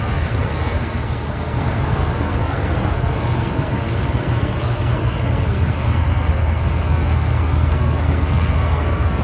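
1978 Cadillac Coupe DeVille's V8 idling steadily, a low even hum that grows a little louder toward the end.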